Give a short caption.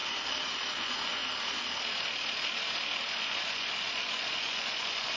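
Rock drill on a drilling jumbo's boom, drilling blast holes into tunnel rock: a loud, steady drilling noise without let-up.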